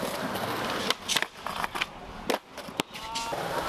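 Skateboard rolling on concrete, its wheels making a steady rumble, with several sharp clacks.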